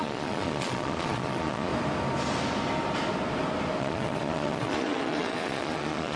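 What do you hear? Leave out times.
Punch press and surrounding factory machinery running: a steady mechanical din with irregular clanks and knocks throughout.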